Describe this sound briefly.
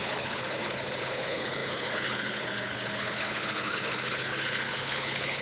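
Several tracked battle tanks driving and turning close by: a steady, heavy engine drone mixed with the clatter of their tracks on the road.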